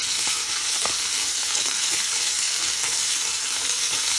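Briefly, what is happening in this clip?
Beef tenderloin (filet mignon) medallions searing in a very hot saute pan: a loud, steady sizzle with scattered crackles and pops from the hot fat.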